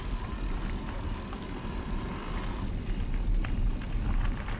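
Wind rumbling on the microphone and bicycle tyres rolling over a gravel track while riding, with a faint steady whine through the first half that fades out.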